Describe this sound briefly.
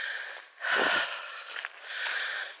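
A person breathing close to the microphone: a few noisy breaths.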